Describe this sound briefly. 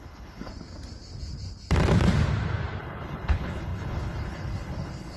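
Daytime fireworks display.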